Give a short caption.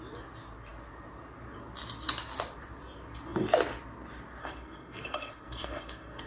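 Metal fork and spoon clicking and scraping against a plate as food is cut and scooped, a scattering of short sharp clicks.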